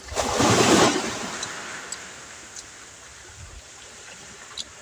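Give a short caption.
Seaside surf and wind noise.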